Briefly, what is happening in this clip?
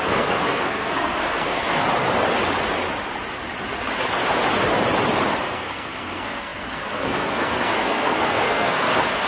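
Small surf breaking and washing up a sandy beach.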